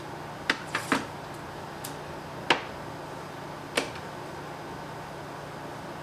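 A few short, sharp clicks and taps, the loudest about two and a half seconds in, over a steady low hum.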